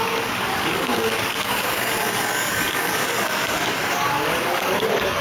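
HO-scale model diesel locomotives and double-stack container cars passing close by: small electric motors whirring and wheels ticking and rattling over the track.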